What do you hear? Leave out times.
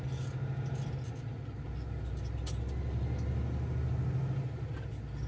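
Diesel engine of a semi-truck running, heard from inside the cab.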